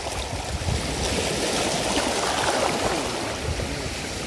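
Small sea waves lapping and washing against shoreline rocks: a steady wash of water that swells a little in the middle.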